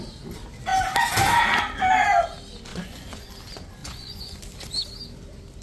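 A rooster crowing once, starting about a second in and lasting about a second and a half, dropping in pitch at the end. Under it is the rustle and wing-flapping of a young pigeon being grabbed in a wire cage.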